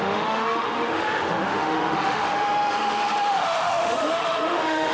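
Drift cars' engines revving hard, their pitch rising and falling, with tyres squealing and skidding in a long screech.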